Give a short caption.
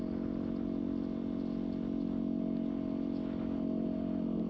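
Yamaha WR250R dirt bike's single-cylinder four-stroke engine running at a steady cruising speed, with wind rumbling on the camera microphone.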